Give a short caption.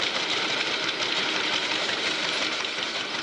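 Old John Deere two-cylinder tractor engine running with a steady, even firing beat while it pulls a grain binder, the binder's reel and cutter clattering along with it.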